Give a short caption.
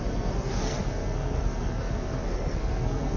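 Steady low rumble and hiss of street noise.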